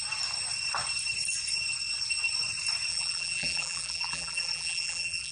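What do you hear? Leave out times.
Insects droning in one steady high tone, with a few faint clicks.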